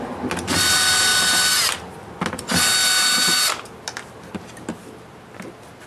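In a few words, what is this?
cordless drill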